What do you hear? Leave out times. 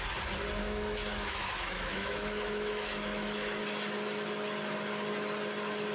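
Small engine driving a grass chopper (chaff cutter), running steadily with its pitch dipping briefly now and then as stalks are fed into the blades.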